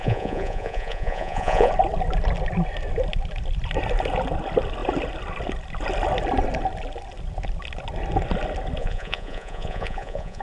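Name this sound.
water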